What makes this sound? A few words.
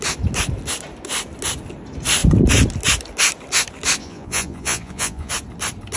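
spray bottle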